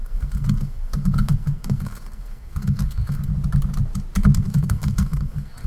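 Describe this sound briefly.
Typing on a computer keyboard: quick runs of key clicks broken by brief pauses.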